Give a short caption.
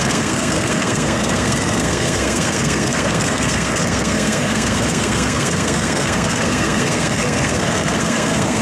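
Grumman C-1A Trader's two Wright R-1820 nine-cylinder radial engines running at idle, propellers turning. Loud and steady, with a fast, even beat low down.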